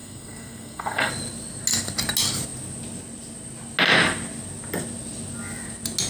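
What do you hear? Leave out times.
Metal spoon clinking and tapping against steel dishes and a steel pot as powdered spices are spooned in. It is a scatter of short, separate clinks.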